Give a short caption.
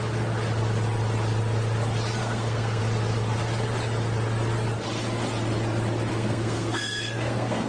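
Unimat track tamping machine running with a steady low engine drone.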